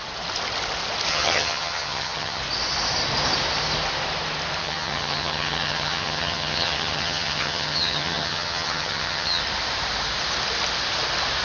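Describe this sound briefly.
Ducks quacking now and then over the steady rush of a swollen, fast-flowing river.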